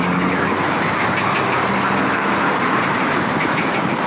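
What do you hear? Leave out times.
Recorded road-traffic noise played back through a loudspeaker at about 75 decibels, a steady rush of passing vehicles laid over a recording of pond sounds.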